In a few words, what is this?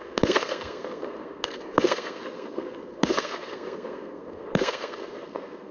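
fireworks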